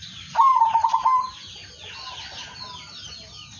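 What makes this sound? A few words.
zebra dove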